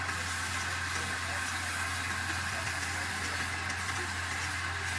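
Wood lathe running steadily with a low hum, while a spinning wooden spindle is sanded by hand with sandpaper, adding a steady hiss.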